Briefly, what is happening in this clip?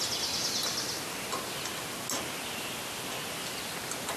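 Sparse, sharp metal clicks and taps of hand tools working on a Wheel Horse garden tractor's PTO clutch linkage.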